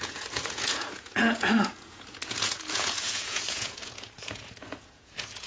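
Sheets of card stock and their plastic sleeve rustling and crinkling as they are handled, denser around the middle. A short voice sound, like a cough or murmur, comes about one and a half seconds in.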